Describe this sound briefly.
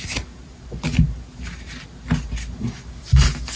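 Soft shuffling and tapping of a stack of trading cards.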